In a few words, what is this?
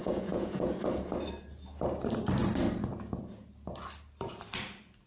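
dough mixing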